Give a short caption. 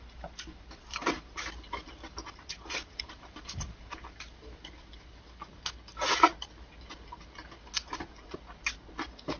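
A person eating.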